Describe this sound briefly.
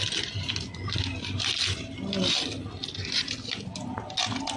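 A hand turning and rubbing turmeric-coated raw pomfret (rupchand) pieces in a plastic mesh basket.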